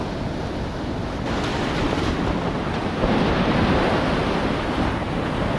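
Steady rush of whitewater pouring through the rapids of the Potomac's Great Falls, swelling louder about three and a half seconds in.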